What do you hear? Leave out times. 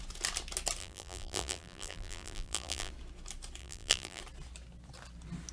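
Plastic-foil trading-card pack wrapper being torn open and crinkled, with cards handled and shuffled in gloved hands.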